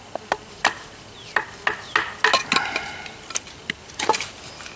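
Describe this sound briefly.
Knife blade carving a wooden bow-drill spindle, taking off shavings to remove a belly in it: runs of quick, sharp strokes in several bursts with pauses between.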